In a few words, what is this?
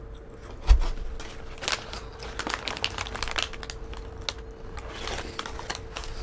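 paper wrapper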